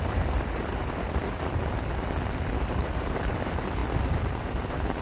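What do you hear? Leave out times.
Heavy rain falling steadily on grass, plants and garden, a dense, even hiss of countless drops.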